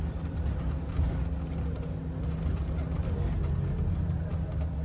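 Scania Omnicity single-decker bus (Scania CN230UB chassis) travelling at a steady pace, heard from inside the passenger saloon: a steady low rumble of the engine and road noise, with faint light rattles from the worn interior.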